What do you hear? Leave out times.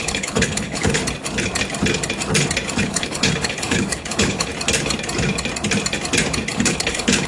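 Hand-operated bat rolling machine pressing a 2021 Easton Maxum Ultra composite BBCOR bat between its rollers.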